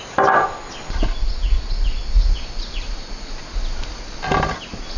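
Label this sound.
wooden plank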